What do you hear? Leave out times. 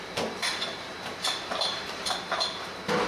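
Dishes and cutlery clinking and knocking.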